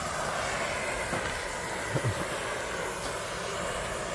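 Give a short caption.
Gas torch flame hissing steadily while it heats a carbon-clogged two-stroke muffler to burn the carbon out.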